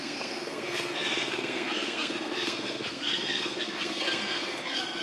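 Outdoor ambience: a steady low drone like a distant engine, with many short high chirps over it.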